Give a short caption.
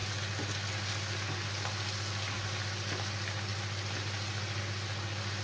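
Fresh spinach sautéing in a nonstick frying pan as it is stirred with a wooden spatula: a steady sizzling hiss over a constant low hum.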